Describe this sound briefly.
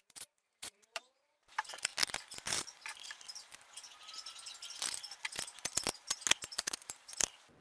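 Workshop tool sounds: a short burst of the bench drill press.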